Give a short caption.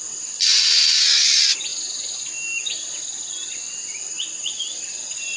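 Insects keep up a steady high-pitched drone while a bird gives short chirps over and over.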